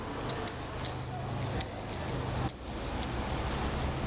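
Steady outdoor rush of road traffic noise, dipping briefly nearly three seconds in.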